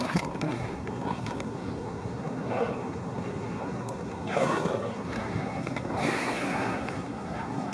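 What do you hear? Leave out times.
Pool water lapping and sloshing right at a camera held at the surface, with a few brief louder splashes.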